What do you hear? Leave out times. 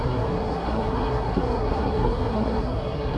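A large ferry's machinery running as it comes alongside its berth: a steady low rumble with a constant hum.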